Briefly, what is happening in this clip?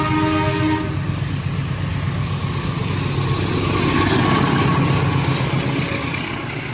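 Diesel locomotive at the head of a passenger train approaching and passing close by: its engine rumble builds steadily.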